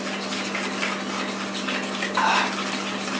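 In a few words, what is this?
whisk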